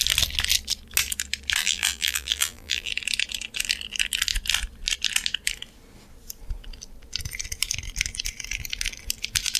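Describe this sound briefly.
A plastic Fidget Cube worked right at the microphone: rapid, fine clicking and rattling from its small moving parts.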